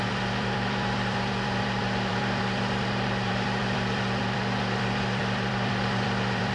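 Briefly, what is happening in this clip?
Steady low machine hum with an even hiss over it, unchanging in level.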